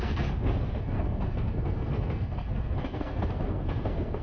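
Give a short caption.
A passenger train running at speed, heard from beside the moving coach: a steady heavy rumble of wheels on the rails, with repeated clicks as the wheels cross rail joints.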